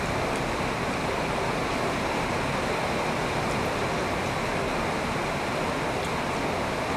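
Heavy rain falling steadily, a dense even hiss, with a few faint clicks and a sharper one near the end.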